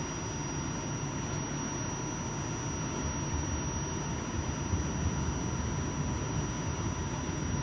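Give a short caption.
Breda light rail car of the RTA Blue Line running along the track: a steady low rumble with a faint, constant high whine and a few light clicks.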